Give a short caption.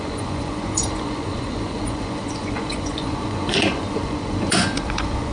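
Water poured from a glass jug into the filler spout of a Beka stainless steel bain-marie's water jacket: faint dripping and trickling.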